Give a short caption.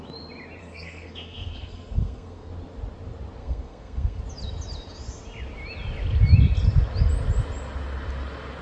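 Eurasian skylarks singing: quick, high chirping phrases one after another, over a faint steady hum, with two short low rumbles.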